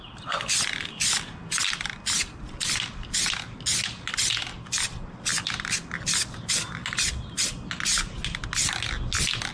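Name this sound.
spray paint can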